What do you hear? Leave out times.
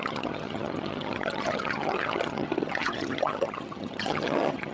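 Seawater lapping and splashing against a float tube, with many small irregular splashes as the water is churned beside it while the tube is moved against the drift.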